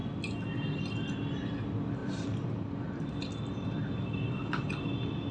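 Close-up wet chewing and mouth sounds of someone eating paratha with egg curry, with a few sharp clicks while fingers tear the paratha. A steady low hum runs underneath.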